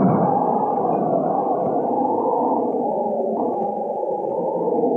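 Film background score: low, muffled, sustained tones that waver slowly, dipping a little in the middle and swelling again near the end.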